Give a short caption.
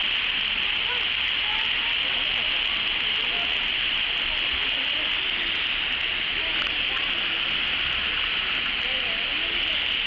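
Steady rushing hiss of a small fountain jet spraying into a pool, unchanging throughout, with indistinct voices of onlookers underneath.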